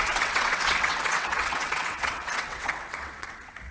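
Audience applauding, the clapping fading away over the last second.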